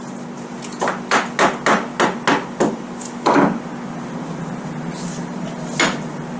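A mallet tapping on glued-up wooden pieces to seat them: seven quick taps, then a louder double knock, and a single knock a couple of seconds later.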